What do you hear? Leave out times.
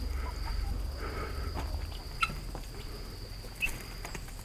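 A steady high insect drone.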